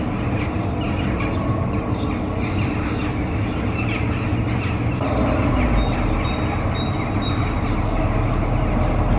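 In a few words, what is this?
outdoor ambience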